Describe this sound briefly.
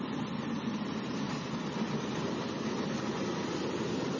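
Crawler rice combine harvester running steadily as it cuts and threshes standing rice: a continuous, loud drone of engine and machinery with no breaks.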